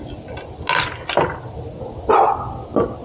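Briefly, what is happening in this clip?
A dog barking several times in short, separate barks.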